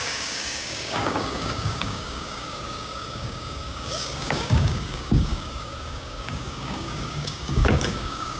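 Carpet-cleaning wand and vacuum hose. The loud suction with its whine drops about half a second in, leaving a fainter hiss and whine from the hose. Several thumps and knocks follow as the wand and hose are handled and dragged, twice around the middle and once more later.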